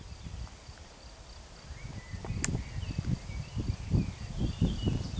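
Wind gusting on the microphone, with faint bird chirps and a faint steady high insect trill. One faint click about two and a half seconds in.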